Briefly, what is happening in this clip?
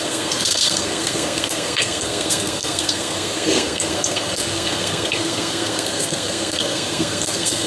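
Cumin seeds heating in oil in a nonstick frying pan, giving scattered small crackles and pops over a steady low hum.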